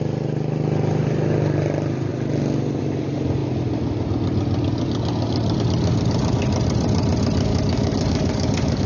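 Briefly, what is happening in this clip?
Small lawn-tractor engines running and revving as off-road lawn tractors drive through mud, the pitch rising and falling.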